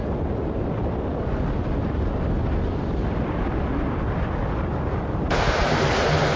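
Steady wind noise over a low rumble. About five and a half seconds in it switches abruptly to a louder, brighter hiss.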